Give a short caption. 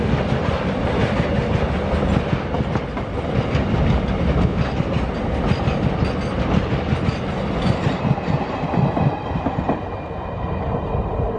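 Double-stack container wagons rolling past close by, their steel wheels clattering over the rail joints in a dense run of clicks.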